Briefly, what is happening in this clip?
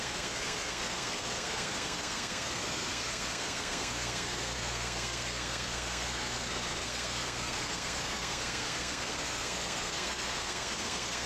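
Loud, steady static hiss from an analog FPV video receiver's audio channel, recorded by the goggles' DVR with no sound fed from the camera.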